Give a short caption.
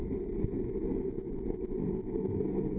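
Muffled underwater sound through a waterproof camera: a steady low rushing of water with a constant low hum underneath.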